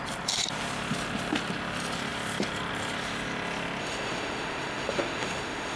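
A clip-lid plastic food container being handled and opened: a brief rustle, then two sharp plastic clicks about a second apart, and a few softer clicks a couple of seconds later as the lid comes off the dry cat food. A steady low hiss lies underneath.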